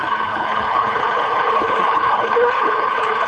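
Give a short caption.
Swimming pool heard underwater with the microphone below the surface: a steady muffled hiss and hum with bubbling.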